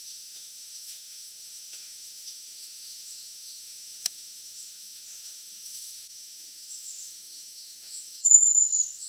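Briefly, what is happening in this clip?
High, thin calls of small songbirds in a tree: scattered short notes.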